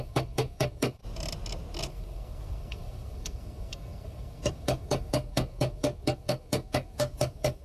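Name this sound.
hammer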